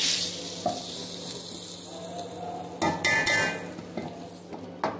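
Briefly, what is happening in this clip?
Wooden spoon stirring and scraping stir-fried vegetables in a wok.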